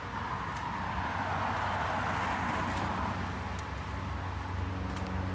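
A road vehicle passing nearby: its noise swells and fades over about two seconds near the middle, over a steady low engine hum. A few faint footsteps on the dirt trail.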